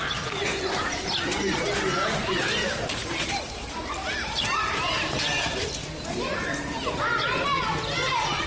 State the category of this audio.
Soundscapes > Other